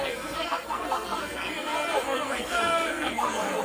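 Background chatter of a crowd: many people talking at once, with no single voice standing out.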